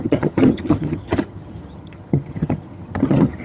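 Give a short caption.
Handling noise: scattered light clicks and rustles as plastic seed trays and plant pots are touched and moved about.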